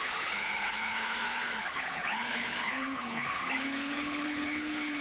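Electric motors and propellers of a large RC Me 262 model running up on the ground, their pitch dipping twice and recovering as the throttle is worked, then holding steady.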